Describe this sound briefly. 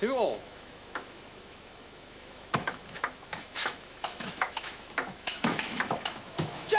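Table tennis ball clicking off the bats and the table in a long, irregular rally.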